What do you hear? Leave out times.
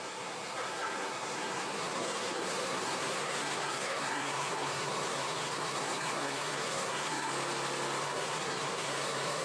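A steady machine hum holding several unchanging tones.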